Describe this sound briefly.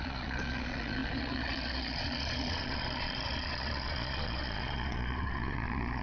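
Aerial ladder fire truck's diesel engine running low and steady as it backs up.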